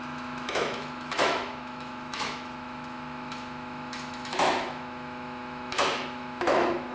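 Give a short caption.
Glued birch furniture board cracking and splintering as a hydraulic press bends it to failure: a run of sharp, irregular cracks that come thicker and faster as the board gives way.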